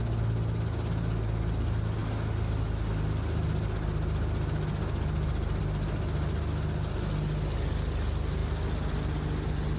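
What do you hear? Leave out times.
The two Wright R-2600 radial engines of a B-25 Mitchell bomber running steadily, a loud, even drone heard from inside the aircraft's cabin.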